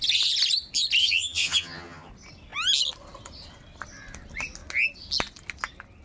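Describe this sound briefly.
A flock of house crows calling over one another while squabbling over food.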